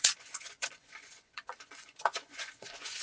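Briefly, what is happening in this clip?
Plastic produce bags crinkling and rustling as vegetables are lifted out of a backpack and set down on a wooden table, with a few small knocks.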